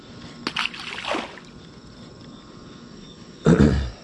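Steady night-time insect chirring, with a throat clear about a second in and a short, loud thump near the end.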